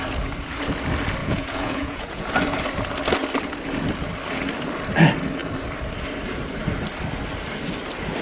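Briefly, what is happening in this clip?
Wind buffeting the microphone of a mountain biker's camera while the bike rolls over a dirt trail.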